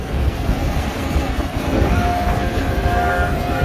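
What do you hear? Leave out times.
Wind buffeting the microphone outdoors, with a low rumble of distant traffic.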